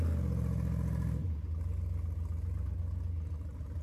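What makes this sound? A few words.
vehicle engine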